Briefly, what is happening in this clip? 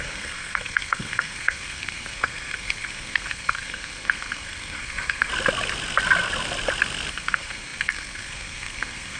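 Underwater reef ambience: a steady hiss with scattered sharp clicks and crackles.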